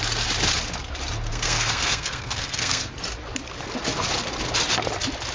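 Aluminium foil crinkling and rustling as it is wrapped tightly around a whole fish for grilling, with a steady low rumble beneath.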